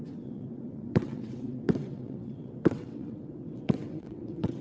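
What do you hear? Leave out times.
Basketball bouncing on a hard court.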